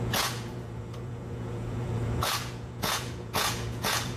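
Well G74CC CO2 gas-blowback airsoft AK-74 firing six shots, each a sharp crack of the gas shot and slamming bolt: one about half a second in, then five in quick succession about half a second apart near the end.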